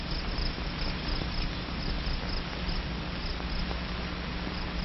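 Steady hiss and low hum of an old optical film soundtrack during a silent stretch, with faint regular ticking about three times a second.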